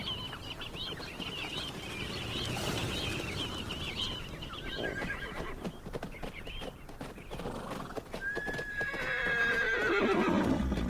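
A Namib desert horse whinnying once, about eight and a half seconds in: a long call that starts high and slides down in pitch. Before it, hooves thud on the sand and a flock of Namaqua sandgrouse chirps, fading out by the middle.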